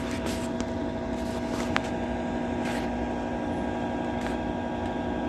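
A steady machine hum holding several fixed tones, with a few faint clicks over it.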